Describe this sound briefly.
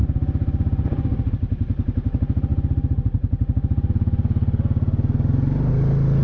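Can-Am Outlander 700 Pro XU ATV engine running as it is ridden at easy throttle.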